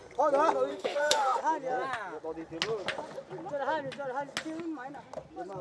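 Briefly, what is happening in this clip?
Several people's voices calling and talking over one another while a group shifts a wheeled concrete mixer over stony ground by hand, with scattered sharp knocks and clinks from the mixer, wooden planks and stones. The mixer's motor is not running.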